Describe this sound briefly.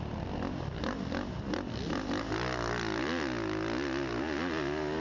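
Racing quad (ATV) engine heard close from onboard, revving up and falling back again and again as it accelerates out of turns and shifts through the gears, with frequent knocks and rattles from the machine over the rough dirt track.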